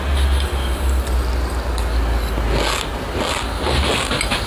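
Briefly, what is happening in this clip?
Close-miked mouthful of crunchy sesame seeds with passion fruit being bitten and chewed.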